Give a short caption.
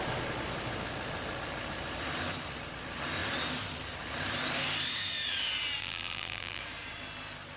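2018 GMC Sierra 3500HD engine starting and running. Over it a whistle sweeps down in pitch several times. The whistle is air escaping past a poorly seated gasket at the EGR pipe flange, a boost leak that the owner puts down to a bent flange.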